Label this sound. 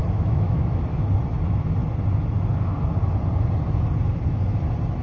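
vehicle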